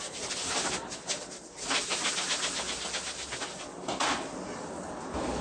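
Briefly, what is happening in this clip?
Hands rolling balls of dough on a floured marble worktop: a faint, quick, rhythmic rubbing.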